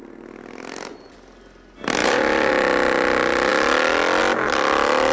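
Custom Yamaha Bolt XV950's V-twin engine, quiet at first, then suddenly revving loud about one and a half seconds in as the motorcycle pulls away. Its pitch dips and rises again.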